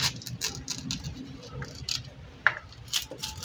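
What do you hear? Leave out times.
Kitchen knife cutting and scraping the fibrous leaf sheaths off a small banana corm: irregular short, crisp cuts and scrapes.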